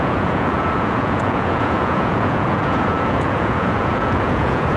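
Steady low rumble of diesel locomotives idling, with a faint high beep that comes and goes.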